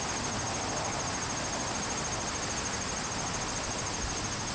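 Crickets chirping in a steady, rapid high-pitched trill over a faint background hiss.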